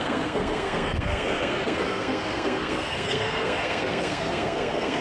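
Escalator running with a steady mechanical noise under the general background sound of a busy shopping mall. A single sharp, low thump comes about a second in.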